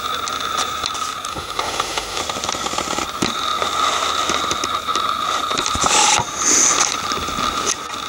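Footsteps and camera handling on a wet forest floor of leaf litter and old snow: irregular crackles, scrapes and clicks, the sharpest about six seconds in, over a faint steady high tone.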